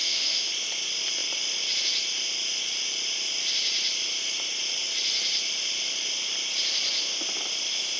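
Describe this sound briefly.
A chorus of night insects, crickets among them, trilling steadily in a high pitch.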